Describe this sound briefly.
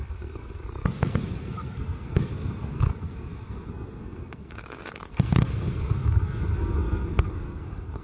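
Fireworks display: a string of sharp bangs and crackles from bursting shells.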